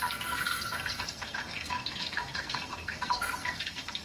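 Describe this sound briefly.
Food frying in a lidded pot on a gas cooker: a steady sizzle dotted with many small, irregular crackles and pops.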